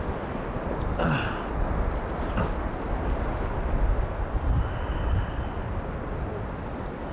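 Wind buffeting the microphone over gentle surf in shallow water: a steady low rumble and wash, with one short, sharper sound about a second in.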